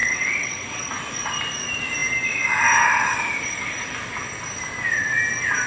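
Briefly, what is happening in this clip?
Birds chirping and twittering in many short calls that slide up and down in pitch.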